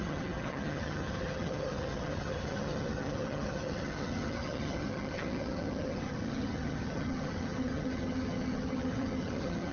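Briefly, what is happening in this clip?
Kobelco hydraulic excavator's diesel engine running steadily while it digs and loads soil, its note shifting now and then under load.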